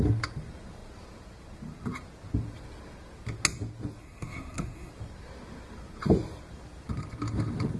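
Scattered small clicks, taps and knocks of parts and tools being handled on a wooden workbench, with one sharp click near the middle and a heavier knock about two-thirds of the way through.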